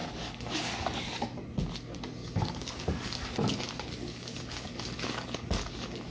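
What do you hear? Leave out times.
Clear plastic bag crinkling and rustling as it is taken from a cardboard box and handled, with a few short soft knocks among the rustle.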